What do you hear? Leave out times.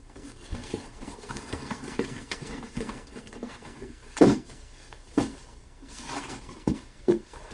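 Taped cardboard shipping case being opened: packing tape tearing off in several long rips, with cardboard flaps and boxes knocking and scraping as they are handled.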